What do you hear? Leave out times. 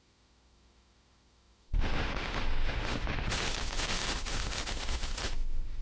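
Vinyl LP surface noise under a turntable stylus in the lead-in groove: near silence.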